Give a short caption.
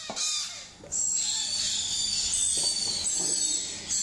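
Baby parrot chicks giving repeated high-pitched begging calls in short runs.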